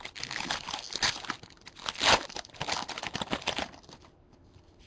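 Foil wrapper of a 2011 Bowman Draft baseball card pack crinkling and tearing as it is ripped open by hand. It is loudest a little after two seconds in and dies away after about four seconds.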